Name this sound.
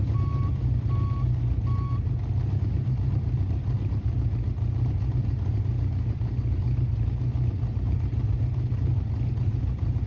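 motorcycle engine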